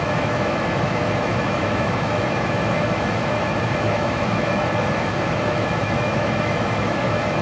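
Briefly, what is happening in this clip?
Steady background room noise: a constant hiss with a few faint, unchanging hum tones and no distinct event.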